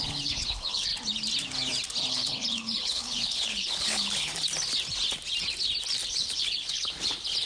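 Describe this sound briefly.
Many small birds chirping in the background.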